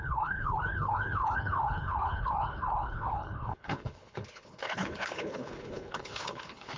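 Emergency-vehicle siren on a fast yelp, its pitch rising and falling about three times a second, over the low rumble of traffic. It cuts off suddenly about three and a half seconds in, and scattered clicks and rustling follow.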